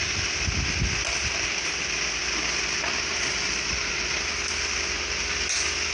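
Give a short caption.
Screwdriver work on the motor bracket of a Riso duplicator: a few sharp clicks and taps of the tool and metal parts, with low handling thumps, over a steady background hiss.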